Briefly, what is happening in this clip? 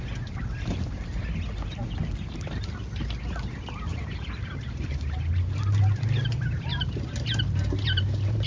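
A flock of young quail chirping.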